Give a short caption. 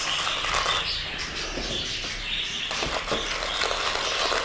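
A flock of budgerigars chattering and chirping steadily, over the rasp of a hand-cranked rotary grater shredding boiled eggs, with an occasional sharp knock.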